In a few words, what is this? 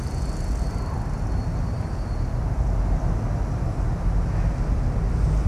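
background rumble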